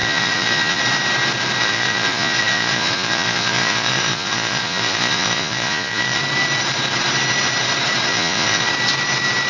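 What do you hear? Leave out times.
Cabin noise of a Volvo coach cruising at highway speed.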